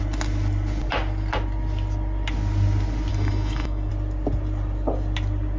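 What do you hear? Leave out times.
Kitchen utensil clicks and taps around a stainless pan of cream sauce.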